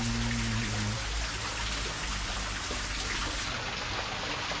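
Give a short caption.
Small waterfall trickling and splashing down a rock face into a pool: a steady watery hiss.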